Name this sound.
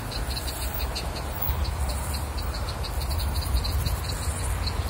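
insect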